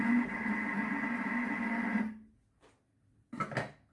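Kitchen robot food processor kneading shortcrust pastry dough: its motor runs for about two seconds, stops, then gives two short bursts, the start-stop pattern of its kneading setting.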